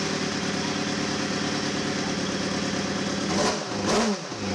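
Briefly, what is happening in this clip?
Drag-racing motorcycle engine idling steadily.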